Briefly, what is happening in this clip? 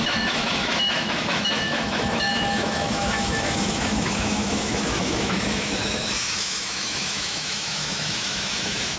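Robert Dollar Co. No. 3 steam locomotive passing close by with a passenger train: fast, even exhaust chuffs over the hiss of steam. After about two-thirds the chuffing gives way to the steadier rolling and clatter of the coaches going by on the rails.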